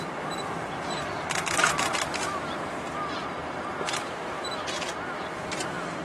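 Camera shutters clicking, singly and in quick bursts, with a dense run of rapid clicks about one and a half seconds in and more near the end. Faint short chirps repeat between them.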